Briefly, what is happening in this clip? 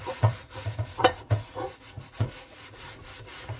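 Kitchen tap running into a stainless steel sink while a stainless pot is rinsed, with sharp knocks of metal against the sink.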